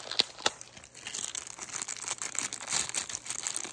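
Clear plastic bag crinkling as hands work a white plastic replacement blind mechanism out of its wrapping, with three sharp clicks in the first second.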